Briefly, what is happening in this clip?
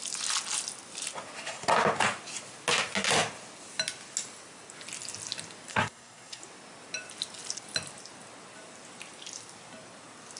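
Kitchen work.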